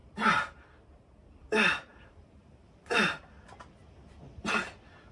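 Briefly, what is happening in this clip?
A man's strained breathing during a set of seated overhead dumbbell tricep extensions taken to failure.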